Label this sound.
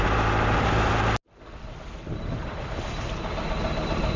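boat engine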